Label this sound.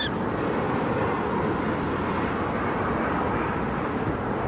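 kestrel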